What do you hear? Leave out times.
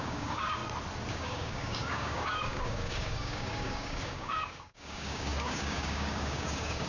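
Chickens clucking now and then.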